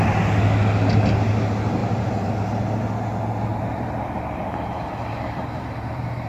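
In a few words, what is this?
engine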